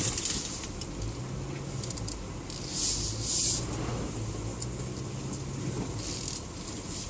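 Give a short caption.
SUV engine heard from inside the cabin while crawling over a rutted off-road track, its low note stepping up and down with the throttle.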